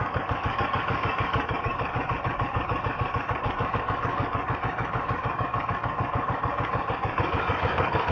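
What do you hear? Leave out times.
Small engine of a motorized outrigger fishing boat (bangka) running steadily, with a fast, even pulsing beat.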